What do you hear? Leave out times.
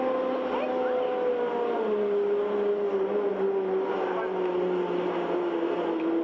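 A loud sustained drone of several pitched tones, sinking slowly and steadily in pitch over a steady hiss. It is an eerie sound-design effect laid under a silent scene in a psychological thriller.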